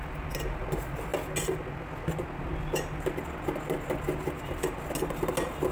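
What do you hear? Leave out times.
Steel spoon clinking and scraping against a stainless steel pot as thick pearl millet porridge is stirred while it cooks. The knocks come irregularly, in quick clusters throughout.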